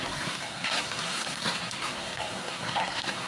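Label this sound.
water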